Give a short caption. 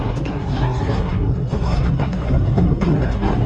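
Excavator engine running with a steady drone while its steel bucket scrapes and pushes loose rocks, stones knocking and grinding against the bucket and each other in quick, irregular clatters.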